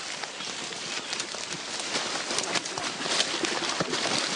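Dense rustling and crackling of leaves, twigs and a plastic tarp as people push through undergrowth carrying a load in the tarp, with many small snaps throughout.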